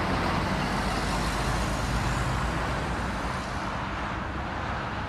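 Steady low rumble of idling engines and traffic noise, picked up by a dashcam's microphone inside a car stopped in a traffic queue.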